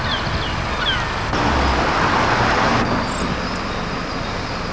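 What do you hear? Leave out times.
Steady outdoor background noise.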